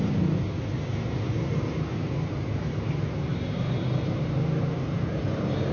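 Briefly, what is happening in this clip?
Steady low rumbling background noise that swells at times.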